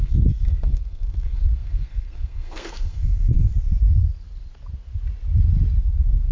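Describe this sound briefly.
Wind buffeting the camera microphone in uneven gusts.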